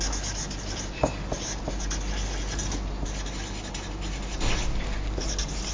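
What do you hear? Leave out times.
Felt-tip marker writing on paper: faint scratchy pen strokes that come and go as words are written, with a few small clicks and taps.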